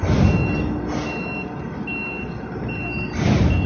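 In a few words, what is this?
warning beeper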